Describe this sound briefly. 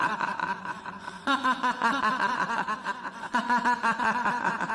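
Shrill, high-pitched cackling laugh.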